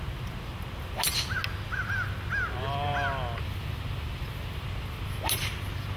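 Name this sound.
golf club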